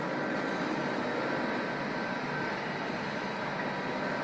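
Steady, unbroken mechanical drone with a faint high whine running through it.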